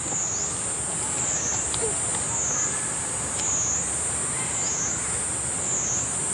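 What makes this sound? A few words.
cicadas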